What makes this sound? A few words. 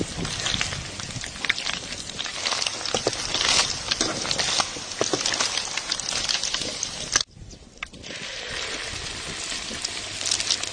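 deep frying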